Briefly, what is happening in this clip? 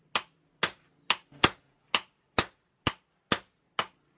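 Hammer blows on a red-hot golok blade of car leaf-spring steel at the anvil.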